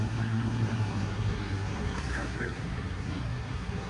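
Street traffic noise: a motor vehicle's engine hum fades out in the first second or so, leaving a steady road rumble with a couple of faint short chirps.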